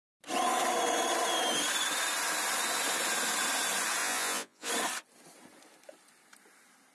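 Power drill running for about four seconds as it bores the cable hole up through the camper's roof from inside, then stopping and giving one short second burst; faint clicks of handling follow.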